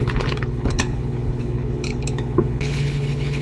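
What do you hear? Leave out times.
Kitchen utensils clinking and scraping: a wooden spoon against a ceramic bowl and a glass container while food is stirred and seasoned.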